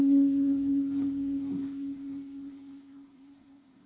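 Electric guitar's last note of the piece ringing out alone and dying away over about three seconds into silence.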